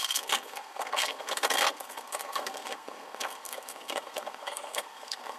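Steel load-center cover being handled and fitted onto the panel: scattered light metallic clicks and rattles, with a short louder rattle a little under two seconds in.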